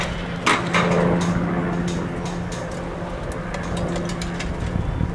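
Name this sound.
demolition charges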